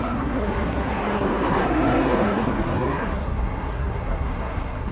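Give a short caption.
A vehicle passing by.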